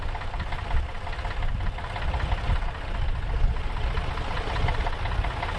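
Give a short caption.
Bukh Juno tractor's diesel engine running steadily under load as it pulls a mounted plough through stubble.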